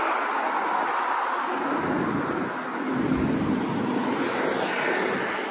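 Road traffic passing on a multi-lane city road: a steady rush of car tyres and engines that swells as cars go by.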